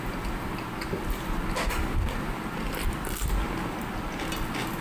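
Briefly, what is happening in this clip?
Eating by hand from a thali: quiet chewing with scattered crisp clicks of bites and fingers on the plates.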